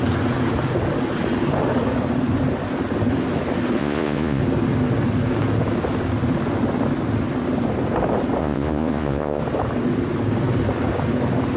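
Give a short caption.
Helicopter running steadily at close range, its rotor and turbine giving a loud, even drone with a constant low hum.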